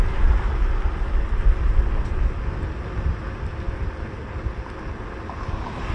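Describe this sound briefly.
Wind buffeting the microphone of a moving bicycle, a steady low rumble.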